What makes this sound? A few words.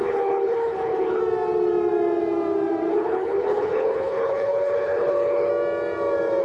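siren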